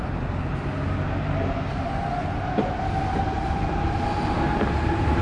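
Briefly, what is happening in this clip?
A large vehicle passing.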